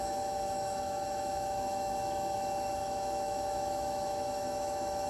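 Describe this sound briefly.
A steady hum made of several held tones, even in level throughout, with no crackle or pop from the burning sample.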